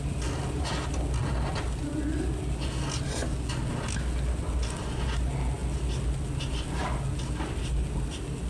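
A black felt-tip marker scratching over paper in short, irregular strokes as lines are traced, faint.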